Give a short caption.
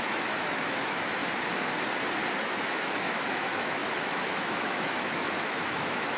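Torrential tropical downpour: heavy rain pouring onto a flooded paved yard, a dense, steady hiss that holds at the same loudness throughout.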